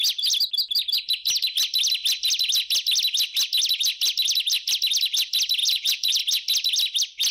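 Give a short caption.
Ciblek (bar-winged prinia) calling loudly: a rapid, unbroken stream of sharp high chirps.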